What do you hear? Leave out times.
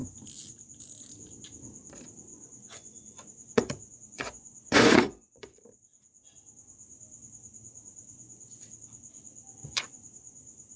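Metal parts of a spinning fishing reel handled and set down on a wooden table: several sharp clacks and knocks.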